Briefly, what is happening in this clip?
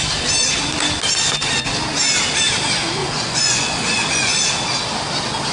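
Birds chirping and calling over and over in short, arching notes against a low steady outdoor background.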